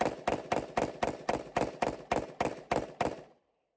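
Rapid string of pistol shots, about four a second, each a sharp crack with a short echo; the firing stops a little before the end.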